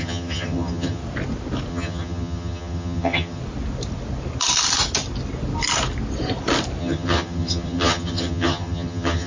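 Crisp crunching of homemade corn chips being bitten and chewed. There is a loud crunch about four and a half seconds in and another a second later, then a run of smaller crackling chews.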